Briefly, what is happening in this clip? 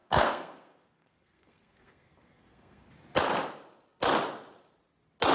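Six pistol shots from a competitor's handgun, each a sharp crack with a short echoing tail.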